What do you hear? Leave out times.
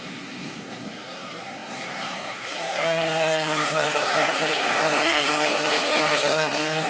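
A pack of Suzuki AX100 single-cylinder two-stroke racing motorcycles running flat out past the track side, several engine notes overlapping and shifting in pitch.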